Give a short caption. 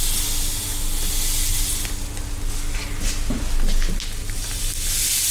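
Sand being poured from a plastic bag into cups.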